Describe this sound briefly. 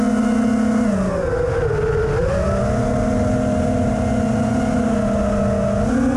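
5-inch FPV quadcopter's Emax RS2205S brushless motors whining in flight, heard from the onboard camera. The pitch follows the throttle.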